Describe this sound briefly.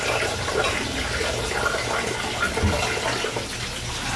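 Breaded chicken pieces frying in oil in a pan on a gas burner: a steady sizzle.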